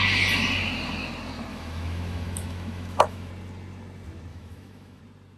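Steady low mechanical hum, fading out gradually, with a brief high buzz at the start and one sharp click about two and a half seconds in.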